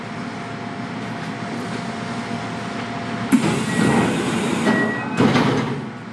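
Electric train's pneumatic sliding doors working at a station stop: a sudden loud hiss of air with two short high beeps, then a second burst of hiss and a knock about a second and a half later. Under it runs the steady hum of the standing train.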